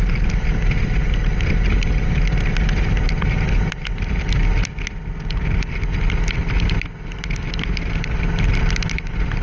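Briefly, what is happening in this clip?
Motorcycle at road speed heard from the rider's camera: the Yamaha Royal Star's V4 engine running steadily under heavy wind rush on the microphone, with frequent crackling ticks through it.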